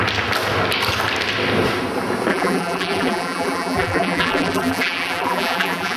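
A dense, irregular clatter of knocks, taps and thuds over a continuous noisy background, as of objects being struck during a live performance.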